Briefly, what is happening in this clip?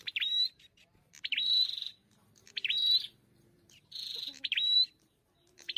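Ashy tailorbird calling over and over.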